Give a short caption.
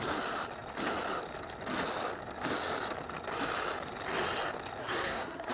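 Drill press cutting a series of holes into a hardwood board, a loud rhythmic pulsing cutting noise.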